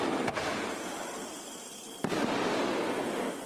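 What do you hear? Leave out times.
Magnus Fireworks Centrifugal Force 500-gram cake firing.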